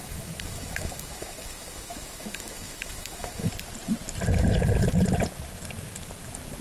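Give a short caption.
A snorkeler breathing through the snorkel, heard muffled through an underwater camera.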